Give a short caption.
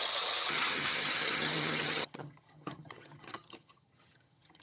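Cordless electric ratchet spinning out engine-cover bolts in two steady runs.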